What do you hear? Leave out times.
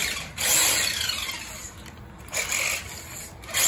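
Feiyue FY01 RC truck, converted to a brushless motor and rear-wheel drive, driving on concrete. The motor whines up and down in pitch as the throttle is worked.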